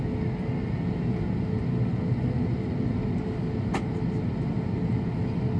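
Steady low rumble inside an Airbus A320neo cabin, from its engines at low power and the cabin air system, with the aircraft stopped or barely moving on the ground. One sharp click about four seconds in.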